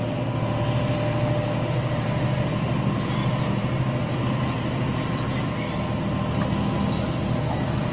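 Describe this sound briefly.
Hitachi Zaxis 350LC excavator's diesel engine running steadily.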